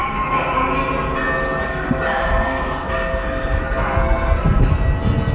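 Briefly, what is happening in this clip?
Church bells ringing, many overlapping tones hanging on together.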